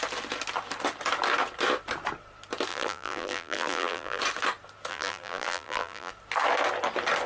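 Plastic being handled and rummaged: irregular crinkling and clicking as a clear plastic storage box of small round bead tubs is fetched and set down, with louder bursts of rustling about three and a half seconds in and twice near the end.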